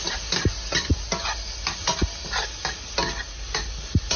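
A utensil stirring sliced onions, bell peppers and cucumber in a hot frying pan, knocking and scraping against the pan at irregular moments about twice a second, over a steady sizzle.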